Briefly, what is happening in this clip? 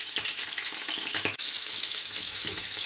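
Batter-coated king crab leg pieces frying in hot oil in a pan: a steady sizzle with crackling pops.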